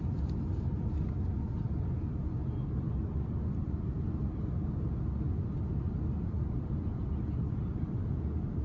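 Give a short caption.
Steady low rumble and rush of an Airbus A330-300's passenger cabin, engine and airflow noise holding an even level.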